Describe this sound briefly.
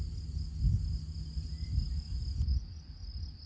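Looped background track of crickets chirping in a steady high trill over low, irregular pulses.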